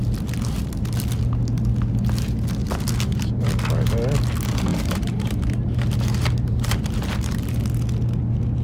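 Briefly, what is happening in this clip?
Clear plastic book-jacket film and its paper liner crinkling and rustling as hands smooth, press and fold them flat on a table, in a run of short crackles.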